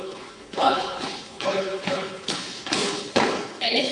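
About five sharp taps and thuds of sneakers striking a dance studio floor as dancers step through a routine, each followed by short voiced syllables.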